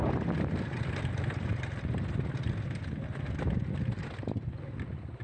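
Low rumbling drive noise of a vehicle moving along a rough dirt track, mixed with wind buffeting the phone's microphone; it eases off slightly near the end.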